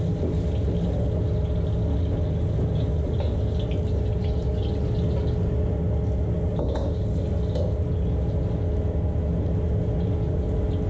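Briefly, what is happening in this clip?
Steady, loud rumble of restaurant gas wok burners and kitchen extraction, with a constant hum under it. A metal ladle now and then clinks and scrapes against a wok as noodles are stir-fried.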